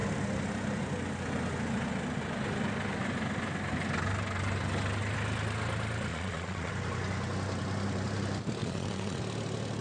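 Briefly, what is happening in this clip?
Sonalika tractor's diesel engine running steadily as the tractor drives along, its low drone shifting pitch slightly now and then.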